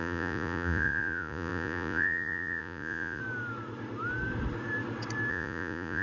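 A person whistling a loose tune: several short pure notes that arch, slide down and slide up, then a few brief level notes near the end. A steady low machine hum runs underneath.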